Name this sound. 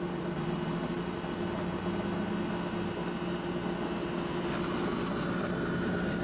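machine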